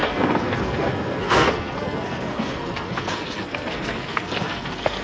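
Landslide of earth and rock sweeping down onto a road and bringing down utility poles: a steady noisy rush with scattered crackles, and a loud crash about one and a half seconds in.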